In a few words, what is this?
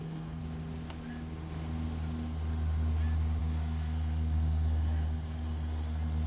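engine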